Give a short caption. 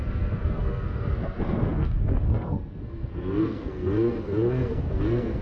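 Pre-bug Yamaha Zuma scooter's small two-stroke engine, fitted with a Malossi 70 cc kit and Malossi expansion pipe, under way with the throttle worked on and off.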